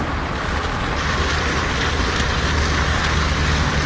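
Fountain jet splashing steadily into a pond, with low wind rumble on an action camera's microphone. About a second in, the highest treble cuts off as the sound switches to a second camera's recording of the same splashing.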